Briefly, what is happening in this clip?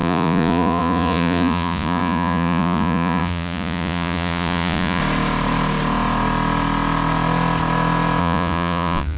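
Side-by-side UTV engines revving up and down.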